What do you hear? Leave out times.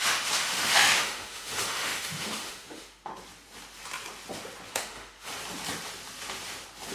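Plastic bubble wrap and a plastic bag rustling and crinkling as a parcel is unwrapped by hand.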